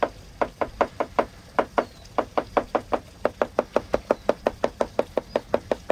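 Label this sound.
knife chopping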